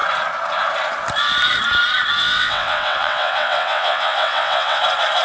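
Toy electric train running on plastic track: a steady whirring and rattling of its small motor and wheels.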